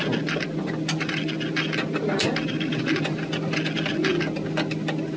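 Screwdriver driving M6 bolts into a metal instrument pod: scattered light metallic clicks and scrapes, with one sharper click about two seconds in, over a steady low hum.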